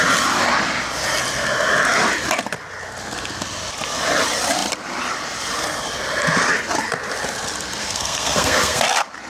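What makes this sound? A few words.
skateboard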